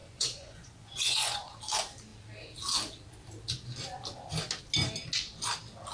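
A person chewing raw celery: irregular crisp crunches from the mouth as the stalk is bitten and chewed.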